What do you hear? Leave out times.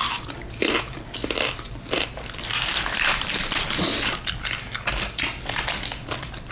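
Close-miked biting and chewing of crunchy fried chicken and sides.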